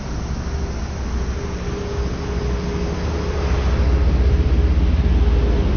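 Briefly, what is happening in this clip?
Street traffic: motor vehicles running and passing, with a heavy low rumble and engine tones that swell and fade. There is one sharp click late on.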